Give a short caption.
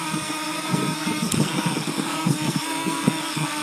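Parrot Anafi quadcopter hovering, its four propellers giving a steady buzzing hum that wavers slightly in pitch.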